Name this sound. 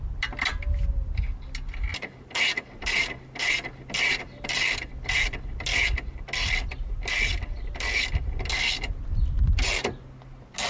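ratchet wrench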